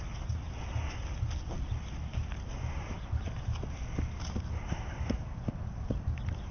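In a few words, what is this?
footsteps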